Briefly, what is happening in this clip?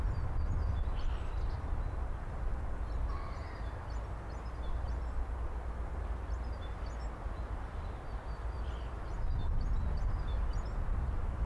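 Outdoor ambience.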